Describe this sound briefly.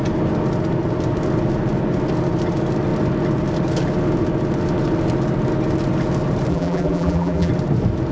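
Car driving at highway speed, heard from inside the cabin: steady engine and road noise.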